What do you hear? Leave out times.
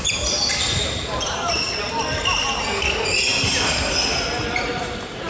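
Badminton play in a large hall: rackets hitting a shuttlecock and shoes thudding on the wooden court floor, as repeated short sharp knocks. Voices from people around the hall run underneath, and the hall gives everything an echo.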